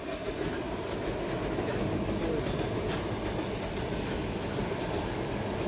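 Electric multiple-unit commuter train passing close by: a loud, steady rumble of wheels on rails, with sharp clicks as the wheels cross rail joints.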